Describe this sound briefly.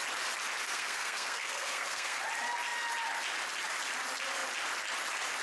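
Audience applauding steadily: a standing ovation of dense, even clapping from a large crowd in a hall.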